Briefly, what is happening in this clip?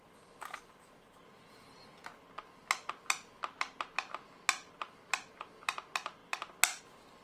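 Sharp clicks and snaps of the small plastic and metal parts of an ARP9 gel ball blaster being worked by hand: a few scattered clicks.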